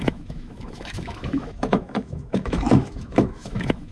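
Irregular knocks and clicks from gear being handled aboard a small fishing boat at sea, over a low, steady wash.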